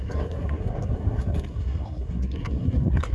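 Small waves lapping and splashing against a rocky shoreline, with scattered little plinks of water and a low rumble of wind on the microphone.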